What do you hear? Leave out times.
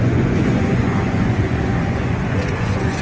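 Steady road and engine noise of a car driving.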